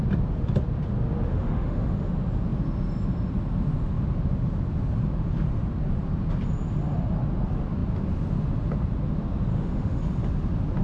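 Busy market background noise: a steady low rumble with a few faint, short metal clicks.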